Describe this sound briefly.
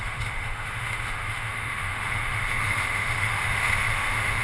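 Wind rushing over a GoPro and tyre noise on asphalt as a mountain bike descends a road at speed.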